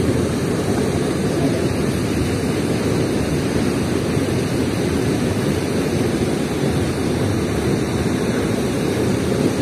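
Steady rushing roar of river water pouring through a weir's sluice gates, an even noise that does not let up.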